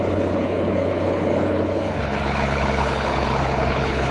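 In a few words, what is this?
tractor engine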